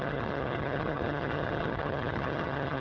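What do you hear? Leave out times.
Motorcycle engine running steadily at cruising speed, mixed with wind rush and road noise.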